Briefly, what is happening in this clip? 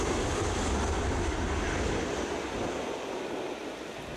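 Airbus A320-232's two IAE V2500 turbofan engines at takeoff thrust during the takeoff roll and lift-off.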